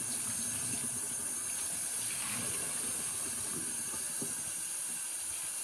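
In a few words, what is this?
water tap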